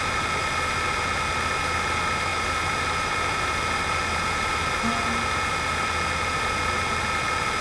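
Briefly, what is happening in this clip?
Steady hum and hiss with a thin high whine, unchanging throughout; no guitar strums or singing are heard.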